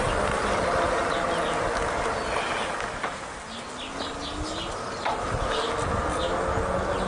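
Summer insects buzzing and trilling, with a thin high shrilling in the first half and a few sharp clicks.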